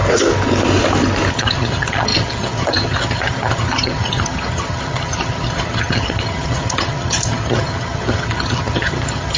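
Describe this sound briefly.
Close-miked eating of fufu and okra stew by hand.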